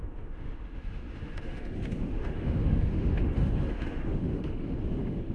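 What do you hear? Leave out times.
Wind buffeting the microphone: a loud, surging rumble of noise.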